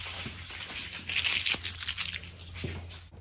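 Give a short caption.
Plastic packaging crinkling and tearing, with small knocks and clicks of handling.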